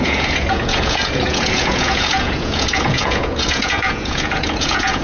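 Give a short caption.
Irregular light clicking and clinking of cables and plastic connectors rattling against the inside of an e-bike's metal frame as the wire harness is jiggled and fed down through it.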